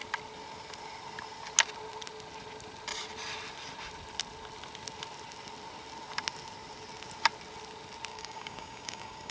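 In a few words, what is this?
clicks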